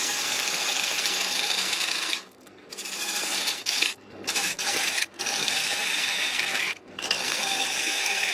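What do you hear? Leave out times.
Gouge cutting the face of an oak blank spinning on a wood lathe.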